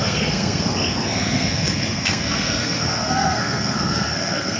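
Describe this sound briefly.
Steady high drone of insects in the forest.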